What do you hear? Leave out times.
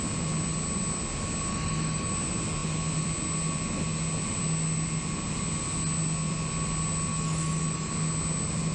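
Steady drone of a radio-controlled model plane's electric motors and propellers, picked up by its onboard camera, over a constant rush of wind. The pitch steps slightly a couple of times.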